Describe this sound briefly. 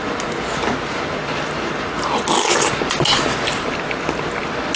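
Close-miked eating.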